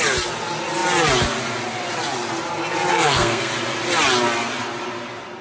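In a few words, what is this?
motorcycle engine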